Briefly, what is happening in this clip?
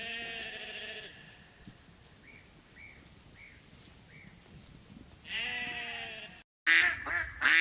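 Greylag geese honking.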